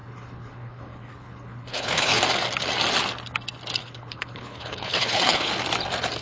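Two bursts of rapid rattling, each about a second and a half long, with scattered sharp clicks between and after them, over a steady low hum.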